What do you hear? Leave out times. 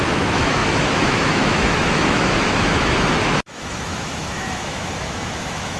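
Muddy flash-flood water rushing in a swollen river channel, a steady dense noise.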